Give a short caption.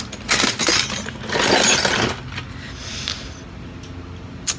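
Small metal tools being handled.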